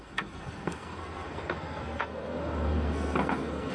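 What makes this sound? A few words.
goat hooves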